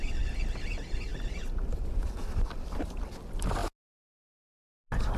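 Wind buffeting the microphone with a steady low rumble, while a hooked speckled trout thrashes and splashes at the surface beside the kayak as it is brought to the landing net. The sound cuts out completely for about a second near the end, then the splashing carries on.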